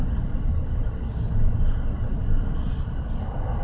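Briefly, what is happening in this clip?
Electric commuter train running along the line, heard from inside the front car: a steady low rumble of wheels on rails.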